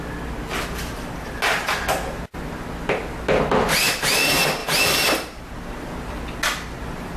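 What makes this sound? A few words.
drill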